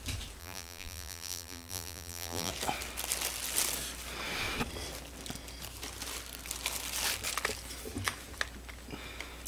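Thin disposable plastic gloves crinkling and rustling as they are handled, with small knocks and one sharp click near the end.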